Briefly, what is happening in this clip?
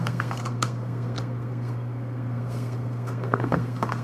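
Plastic photocard sleeves and binder pages being handled and turned: short rustles, crinkles and small clicks that come in about six brief clusters, over a steady low hum.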